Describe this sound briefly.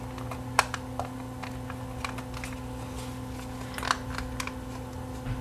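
Rubber keypad buttons of a Samsung TV remote being pressed one after another as the freshly cleaned contacts are tested: soft, irregular clicks.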